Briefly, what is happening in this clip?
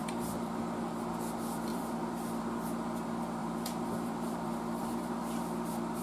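A rag dampened with dry cleaning fluid rubbing over the front panel of a vintage Triplett tube tester in soft, irregular wiping strokes, over a steady low hum.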